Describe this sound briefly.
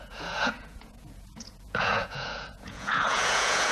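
A man breathing in ragged gasps: a few short, shaky breaths.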